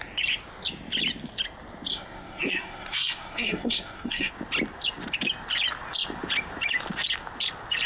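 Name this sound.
bird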